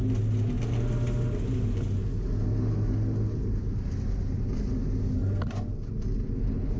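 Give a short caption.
A 2007 Subaru Impreza's flat-four engine running hard in an ice race, its revs rising and falling as the car accelerates and lifts.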